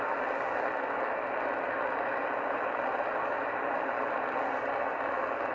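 Steady hiss of static from a shortwave receiver's speaker tuned to CB channel 38 (27.385 MHz) lower sideband, with no voices coming through: the skip signal has faded out for the moment.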